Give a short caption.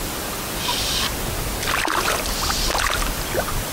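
A hooked fish splashing at the lake surface as it is played on a fly rod.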